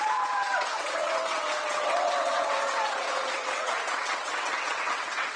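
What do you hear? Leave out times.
A crowd applauding and cheering: dense clapping starts suddenly.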